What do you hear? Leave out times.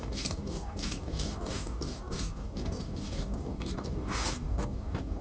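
Close-miked chewing with lip smacks: a quick run of short wet clicks and crunches.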